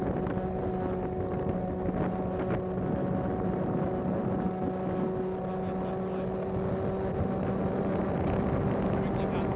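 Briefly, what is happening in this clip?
Flying wing's electric motor and propeller running steadily with a clear buzzing pitch, heard from the onboard camera.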